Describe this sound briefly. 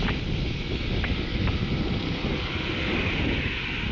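Wind rushing over the microphone of a road bike moving at about 25 km/h.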